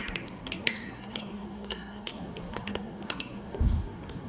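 Biting into and chewing sticky raw honeycomb close to the microphone: scattered small mouth clicks. There is a low thump about four seconds in and a faint steady hum underneath.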